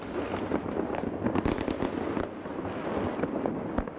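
Many fireworks and firecrackers going off at once: a dense, continuous crackle of overlapping bangs, with sharper single cracks standing out now and then, one of the strongest near the end.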